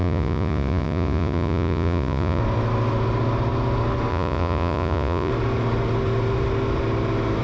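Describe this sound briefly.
Engine of a carburetted 2000 Yamaha YZF R1, a 998 cc inline-four, running continuously at moderate revs.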